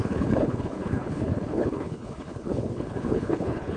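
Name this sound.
motorcycle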